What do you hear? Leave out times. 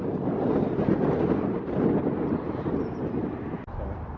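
Wind rumbling on the camera microphone, rising and falling in gusts.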